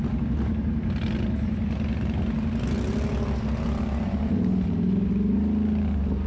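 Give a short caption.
Can-Am ATV engine running under way, its pitch rising and falling with the throttle, with clatter and buffeting over the steady drone.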